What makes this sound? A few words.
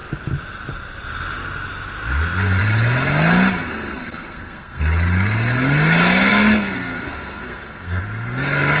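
4x4 engine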